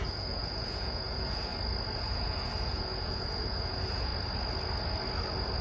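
Crickets trilling without a break, one continuous high-pitched trill over a low background rumble.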